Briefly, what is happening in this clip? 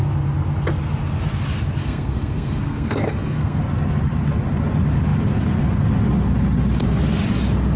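Steady low running hum from the 2004 Dodge Ram Cummins truck as it sits with its new lift pump fitted, with a few sharp clicks.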